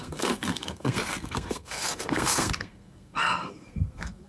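Soft handling and rustling of photo cards and packaging, with a breathy sigh about three and a half seconds in.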